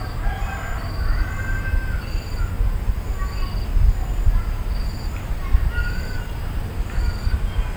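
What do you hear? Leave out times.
Forest ambience.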